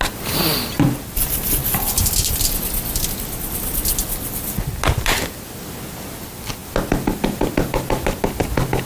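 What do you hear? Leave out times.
Plastic spice-jar caps clicking and seasoning being shaken from a plastic shaker over a bowl of sliced potatoes and onions.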